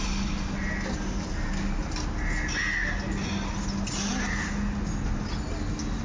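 Crows cawing: several short caws a second or two apart, over a steady low hum.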